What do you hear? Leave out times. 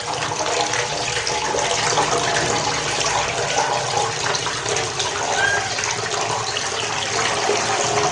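Tap water running onto raw chicken pieces in a plastic colander in a sink, with hands rubbing and turning the wet pieces as they are rinsed.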